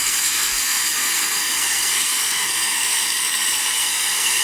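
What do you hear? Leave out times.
Ground fountain firework spraying sparks with a loud, steady hiss that holds evenly throughout.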